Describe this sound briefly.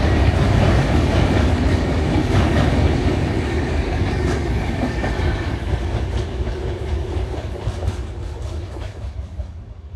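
Indian Railways passenger coaches rolling past at speed: a steady rumble of steel wheels on the rails, with a stream of clicks as the wheels cross rail joints.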